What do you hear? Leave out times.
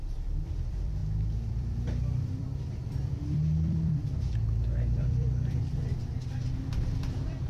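Alexander Dennis Enviro 500 double-decker bus heard from inside the passenger deck.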